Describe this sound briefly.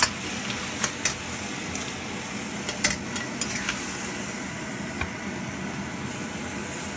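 Mussels cooking in a covered wok.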